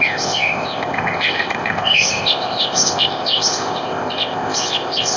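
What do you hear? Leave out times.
Blue mockingbird singing.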